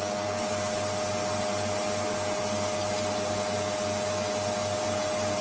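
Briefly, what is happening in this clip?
Vacuum cleaner running steadily, its hose nozzle sucking dust out of a DVR's cooling fan.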